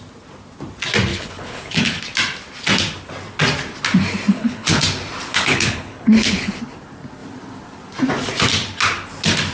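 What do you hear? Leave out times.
A corgi's paws landing on the floor as it hops and jumps again and again.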